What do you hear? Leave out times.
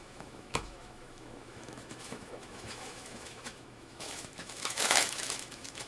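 Trading cards and their plastic packaging being handled at a table: faint rustling and small clicks.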